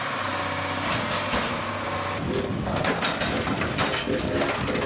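Heavy machinery engine running steadily while lifting and moving a railway caboose, with a series of sharp knocks and cracks from about two and a half seconds in.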